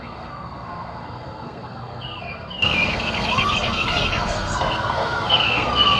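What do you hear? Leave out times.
Police sirens sounding outside, overlapping.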